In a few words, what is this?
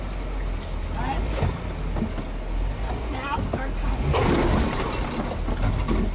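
Jeep engine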